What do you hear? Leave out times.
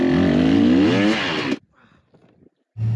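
Motorcycle engines, a Honda Gold Wing's and a dirt bike's, running and revving under load as they climb, the engine note rising and falling.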